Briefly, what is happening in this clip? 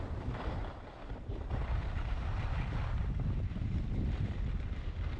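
Wind rumbling and buffeting the microphone during a fast descent down a ski slope, with the steady hiss and scrape of sliding over packed snow.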